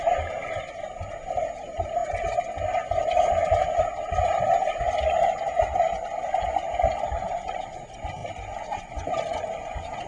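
Muffled underwater sound picked up by an action camera sealed in a waterproof housing: a steady mid-pitched hum with irregular low knocks throughout.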